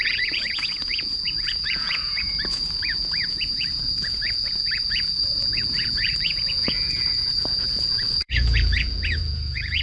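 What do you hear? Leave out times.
Ducklings peeping in fast runs of short calls, over a steady high-pitched whine.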